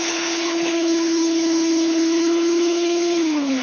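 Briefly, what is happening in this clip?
Small scattered clicks and scrapes of hand work at the cylinder head's threaded port.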